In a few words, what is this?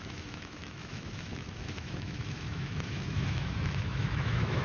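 jet airliner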